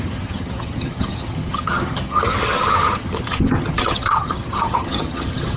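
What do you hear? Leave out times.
Close-miked eating of raw marinated shrimp: shells cracking and peeling under the fingers, with wet chewing and sucking. The sounds come as scattered clicks and short slurps.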